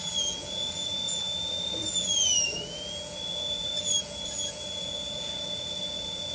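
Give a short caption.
High-speed dental air-turbine handpiece with a diamond bur whining at a high pitch, the pitch dipping briefly over and over as the bur cuts into the typodont abutment tooth to deepen the preparation.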